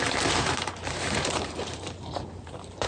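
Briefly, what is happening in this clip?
Clear plastic zip-top bag of cereal crinkling as it is handled and its zipper worked open, in several bouts of rustling.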